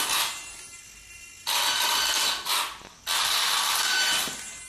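RC truck's electric motor and gear drivetrain running in short stop-start bursts of about a second each as throttle and steering are worked from the radio, showing the relayed radio link is controlling the car.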